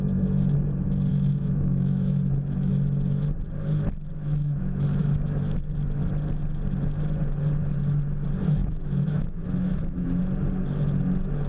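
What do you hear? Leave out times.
Jet ski engine running at speed, a steady loud drone whose pitch dips slightly now and then, with frequent short thumps and splashes of the hull and spray on the water.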